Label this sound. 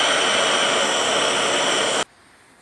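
gas torch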